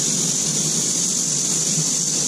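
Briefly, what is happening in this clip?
Steady high hiss over a low, even rumble, with no distinct bird calls or clicks.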